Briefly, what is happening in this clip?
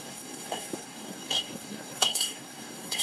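A bare hand mixing chopped ivy gourd with chickpea flour (besan) and spices in a steel pot.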